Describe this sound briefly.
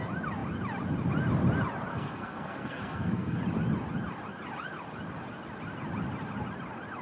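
An emergency-vehicle siren wailing.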